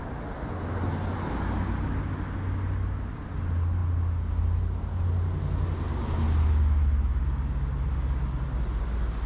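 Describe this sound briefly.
Street traffic on a city street: a steady low rumble of cars.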